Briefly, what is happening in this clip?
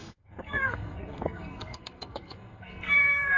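Cats meowing.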